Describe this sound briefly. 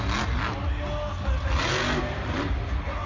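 Grave Digger monster truck's supercharged V8 engine revving hard, rising and falling in pitch several times over a steady low rumble.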